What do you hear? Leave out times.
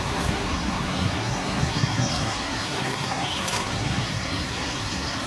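Outdoor ambience: a steady rush of wind and rustling leaves, with scattered short, high bird chirps.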